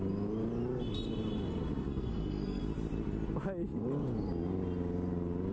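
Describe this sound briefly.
Benelli 600i inline-four motorcycle engine with a loud exhaust, revved again and again so its pitch rises and falls.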